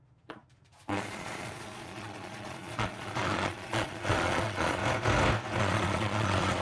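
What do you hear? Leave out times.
An angle grinder spinning a pine roller on a homemade drum sander while a flat steel hand tool is held against the wood, scraping and shaving it with a loud rasping hiss over the motor's steady whine.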